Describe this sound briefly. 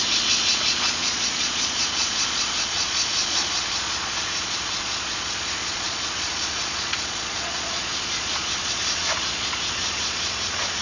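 Chorus of cicadas buzzing in a steady, rapidly pulsing high-pitched drone.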